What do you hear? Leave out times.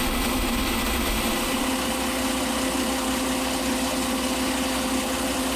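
Rice combine harvester running as it cuts and threshes rice: a steady engine and machinery drone.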